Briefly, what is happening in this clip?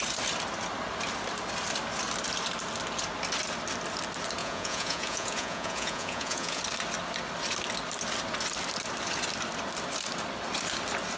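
Aluminium foil crinkling and crackling in irregular bursts as it is folded and crimped by hand around stuffed mushrooms, over a steady background hum.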